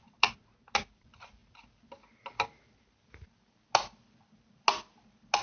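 Plastic clicks from a rocker wall light switch as its rocker cover is snapped back on and pressed: a series of separate sharp clicks, irregularly spaced.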